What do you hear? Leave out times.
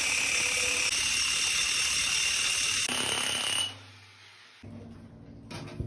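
Milwaukee rotary hammer drill with a core bit drilling through a concrete wall.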